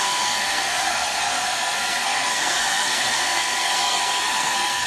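Hand-held hair dryer blowing steadily: a constant airy rush with a thin, steady whine.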